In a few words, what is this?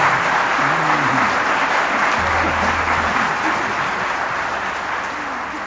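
audience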